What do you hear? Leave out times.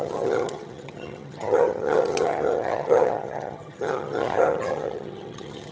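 Shelter dogs barking and yipping in repeated bursts, almost without a break.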